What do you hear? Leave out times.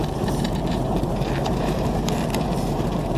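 Steady cabin noise inside an Airbus A330-300 at high altitude: the low rush of air along the fuselage and the hum of its GE CF6 engines, with a few faint clicks.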